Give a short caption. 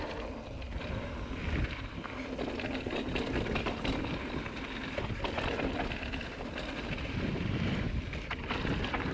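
Wind buffeting the camera microphone while a mountain bike rolls down a dirt and gravel trail, its tyres running over the surface, with scattered clacks and rattles from the bike over bumps.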